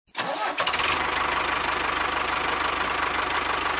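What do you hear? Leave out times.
Engine sound with a steady low hum, running in two long stretches.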